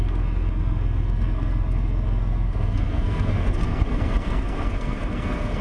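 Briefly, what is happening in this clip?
Cessna T206's six-cylinder turbocharged piston engine and propeller running at low taxi power, a steady low drone heard inside the cabin. It fades in after a moment of silence.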